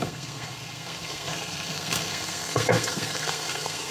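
Ginger-garlic paste and ground spices sizzling faintly in hot ghee in an aluminium pot, being stirred with a spatula. A sharp knock about three seconds in.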